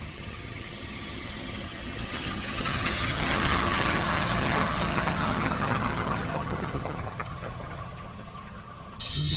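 A small hatchback car driving past on a wet road. Its engine gives a steady low hum, while the tyre hiss swells to its loudest about halfway through and then fades.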